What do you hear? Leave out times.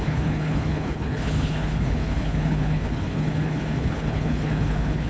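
Fire apparatus engines and pumps running with a steady, pitched drone.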